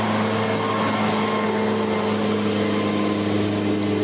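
A steady mechanical hum: a low drone with several fixed tones above it, unchanging throughout.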